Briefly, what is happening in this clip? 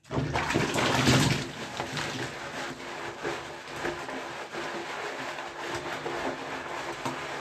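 Washing in a small shower: wet rubbing and sloshing of a soapy washcloth on skin and hair.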